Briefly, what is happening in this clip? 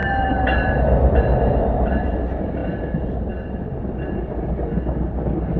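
NJ Transit PL42AC diesel-electric locomotive passing close by.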